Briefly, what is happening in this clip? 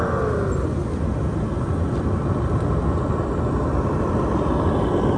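A motor vehicle running.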